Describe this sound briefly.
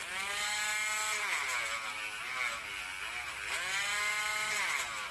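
Handheld cordless rotary tool running with a sanding bit against a silver coin ring.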